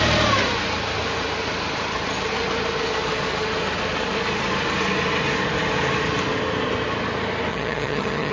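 Forklift engine idling steadily, with a constant droning note; it gets a little quieter about half a second in.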